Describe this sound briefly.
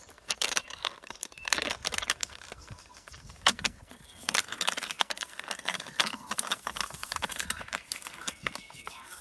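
Dog biting and pawing an empty plastic water bottle.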